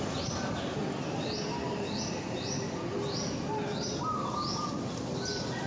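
Outdoor forest ambience: a bird repeats a short, rising high note about one and a half times a second. Fainter calls from other birds sit lower down, over a steady background hiss.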